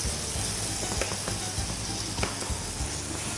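Meat and chopped vegetables sizzling softly in a frying pan, with a few light knocks of a wooden spatula as they are stirred.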